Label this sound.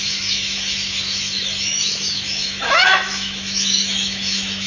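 parrot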